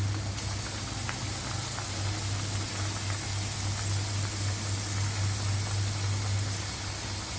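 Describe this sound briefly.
Pork adobo simmering in a wok, the sauce bubbling with an even hiss and faint pops, over a loud, steady low hum.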